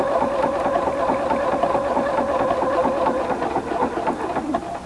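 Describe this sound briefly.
Husqvarna Viking Platinum 770 sewing machine stitching a decorative zigzag stitch at steady speed: a steady motor hum with rapid needle ticking.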